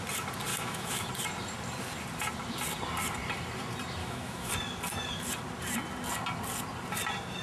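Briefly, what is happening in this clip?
Small hand wire brush scrubbing the oxidized ends of copper house wires, a run of short, irregular scratchy strokes that clean the corrosion off for a better contact.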